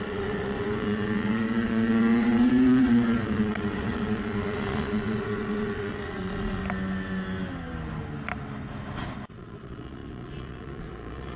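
Snowmobile engine running under way. The revs climb to a peak about two and a half seconds in, ease back, then drop off with the throttle near the end. A few sharp knocks are heard along the way.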